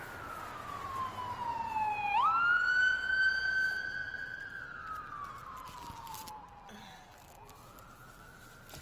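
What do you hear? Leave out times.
Emergency vehicle siren wailing.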